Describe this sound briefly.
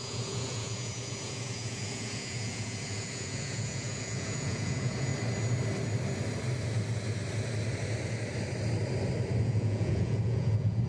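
CT-155 Hawk jet trainer's Rolls-Royce Adour turbofan whining at taxi power as the jet rolls past.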